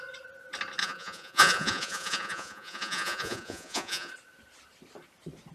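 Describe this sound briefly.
Kittens playing with toys: sudden bursts of rustling and clattering.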